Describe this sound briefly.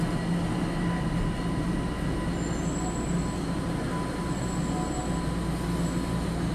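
Inside a TTC Toronto Rocket subway car under way in the tunnel.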